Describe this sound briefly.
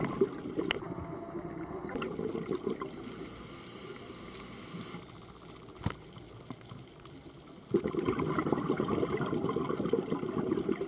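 Scuba diver breathing underwater through a regulator.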